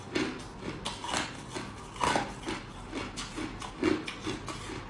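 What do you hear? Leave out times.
Mouthfuls of crushed ice being crunched and chewed close to the microphone.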